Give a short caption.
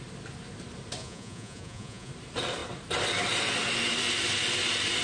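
Electric countertop blender dry-grinding dried catfish. A clunk and a few clicks as the jug is handled come first.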